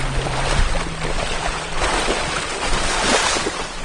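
Shallow water splashing and churning as a released shark thrashes its tail and swims off.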